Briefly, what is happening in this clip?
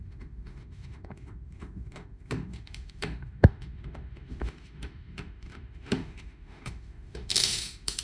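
Small precision screwdriver working the screws out of a laptop's bottom case: scattered light metallic clicks and ticks of the bit in the screw heads and small screws being handled.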